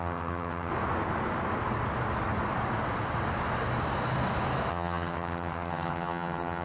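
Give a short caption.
Steady outdoor background noise: a constant hum and hiss of distant traffic with no distinct events.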